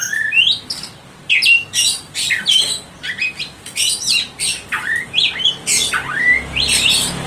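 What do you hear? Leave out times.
Oriental magpie-robin (kacer, black-breasted form) singing in its rapid, chattering 'ngeriwik' style: a dense string of short, sharp, high calls.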